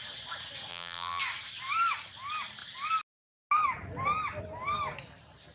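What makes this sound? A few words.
monkey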